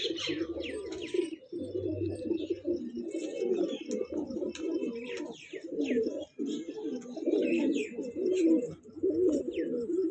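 Domestic pigeons cooing almost without pause, in overlapping warbled coos, with quick high chirps of small birds over the top.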